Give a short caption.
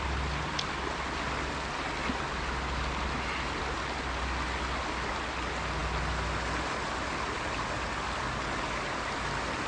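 Steady outdoor background hiss with a low rumble underneath that swells and eases a little; no distinct event stands out.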